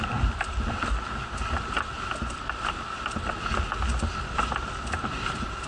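Wheelchair rolling over brick paving: irregular clicks and rattles as the wheels cross the joints, over a low rumble, with a steady high whine alongside.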